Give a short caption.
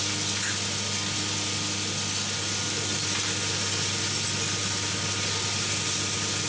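Coffee roaster's cooling tray running: rotating agitator arms sweep freshly roasted beans over the perforated floor, a steady rustling hiss of beans over a low, even motor and fan hum.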